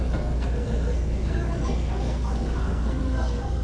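Steady low rumble of a large gymnasium's room noise, with faint, indistinct voices of players echoing in the hall.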